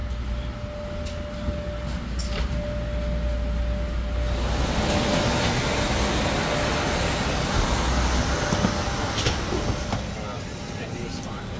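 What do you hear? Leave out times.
Low steady rumble and hum with a thin steady tone in a jet bridge.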